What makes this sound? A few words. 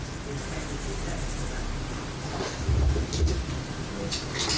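cicada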